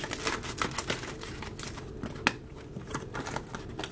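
Light, irregular clicks and rustles of small items being handled as wrapped band-aids are put into their box, with one sharper click about two and a half seconds in.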